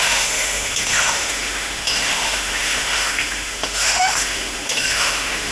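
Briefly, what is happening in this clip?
Beef liver pieces and spices sizzling in hot oil in a metal pot while a spatula stirs them, scraping and knocking against the pot in frequent sharp clicks. This is the dry-frying (bhuna) stage, the curry being browned down before water is added.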